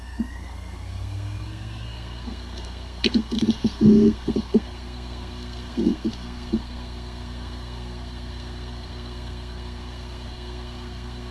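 Hard drive powering up: a rising whine as the platters spin up, a cluster of clicks and knocks about three and a half seconds in and a few more near the middle, then a steady spinning hum. The drive spins fine but cannot be accessed, the symptom of disk firmware corruption.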